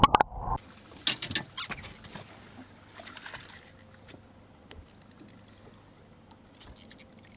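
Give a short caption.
Water gurgling and sloshing around a camera held at and under the surface.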